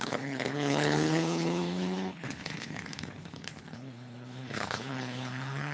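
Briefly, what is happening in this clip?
Rally cars at full throttle on a stage, engines revving hard through gear changes in several separate passes, with a few sharp bangs from the exhaust in between. The last pass is the loudest.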